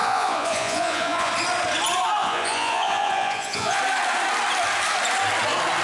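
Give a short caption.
A basketball being dribbled on a hardwood court, with players' and spectators' voices, all echoing in a large gym.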